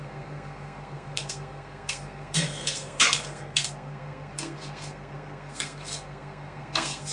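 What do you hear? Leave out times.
Metal ice cream spatulas clacking and scraping irregularly on a steel cold plate as the chocolate bar is chopped into the ice cream base, over a steady low hum.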